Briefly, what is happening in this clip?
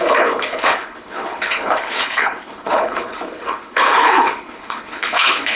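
Scattered clicks, knocks and scrapes of kitchen prep.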